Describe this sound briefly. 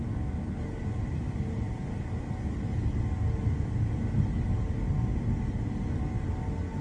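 A car on the move: a steady rumble of road and engine noise with no clear changes.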